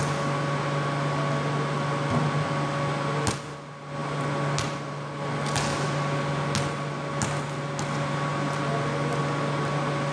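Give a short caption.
A steady mechanical hum with a constant low tone and fainter higher tones, with scattered short knocks that fit a basketball bouncing on a concrete court.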